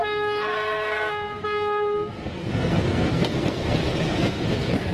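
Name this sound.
freight train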